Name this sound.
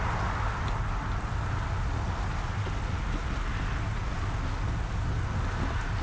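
wind noise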